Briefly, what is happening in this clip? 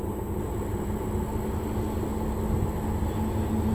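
Two GE Evolution-series (Gevo) diesel locomotives leading a freight train, their engines a steady low hum that grows gradually louder as the train approaches.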